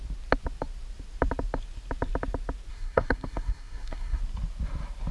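Walking with a body-mounted camera on a sandy trail: sharp, irregular clicks and ticks, some in quick runs, over a steady low rumble of wind and handling on the microphone. A hiss builds near the end.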